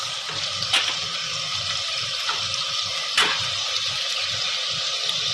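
Onions, spices and ginger-garlic paste sizzling steadily in hot oil in a clay handi, with two short clicks about half a second in and midway.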